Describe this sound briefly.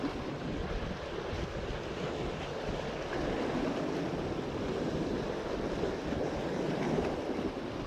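Sea waves washing and splashing against the rocks of a breakwater, with wind buffeting the microphone in a steady low rumble.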